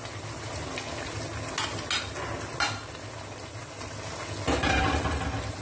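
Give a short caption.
Chicken in ketchup gravy sizzling in a non-stick wok.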